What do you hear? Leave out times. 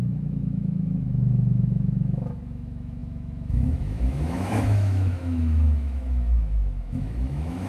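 BMW 318i (F30) 1.5-litre three-cylinder turbo engine running through a stainless-steel active (valved) sports exhaust.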